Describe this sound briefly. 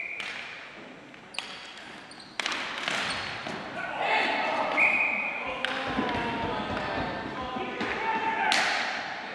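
Ball hockey play in an echoing gym: sharp clacks and thumps of sticks and the ball on the hardwood floor and walls, with players' voices in the background.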